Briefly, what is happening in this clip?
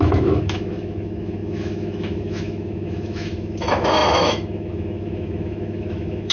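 Electric hand mixer with twin wire beaters whipping heavy cream and sugar toward stiff peaks.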